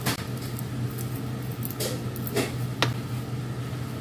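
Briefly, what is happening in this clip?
Fingers pulling soft, sticky dates apart to remove the pits: faint squishing with scattered small clicks, over a steady low hum.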